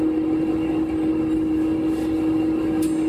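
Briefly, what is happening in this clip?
KiHa 11 diesel railcar running along the line: a steady engine and drive hum over wheel and rail rumble.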